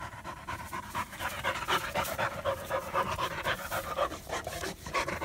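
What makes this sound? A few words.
dog panting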